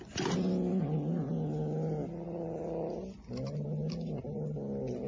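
A domestic cat growling over its food bowl: two long, low, drawn-out growls, the second beginning a little under three and a half seconds in.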